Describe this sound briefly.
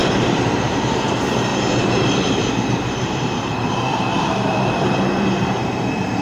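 New York City subway train (R142 cars) pulling into the station along the platform and slowing.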